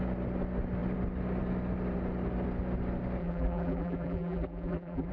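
Engine of a motorized outrigger boat (bangka) running at a steady pitch while under way, with wind and water noise over it.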